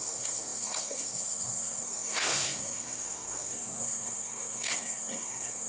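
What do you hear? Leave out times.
Crickets chirring steadily at a high pitch.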